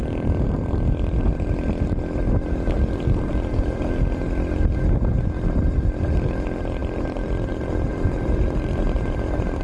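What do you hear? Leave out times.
Wind rushing over the microphone of an electric bike cruising at about 50 km/h, with the steady high whine of its 48 V mid-drive motor running at top speed.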